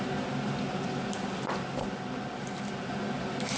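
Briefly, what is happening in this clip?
Clear slime being squished and kneaded by hand.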